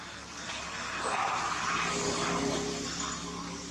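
A distant engine drone that swells and fades, loudest about halfway through, over a steady low hum.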